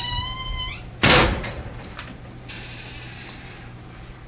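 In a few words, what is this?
door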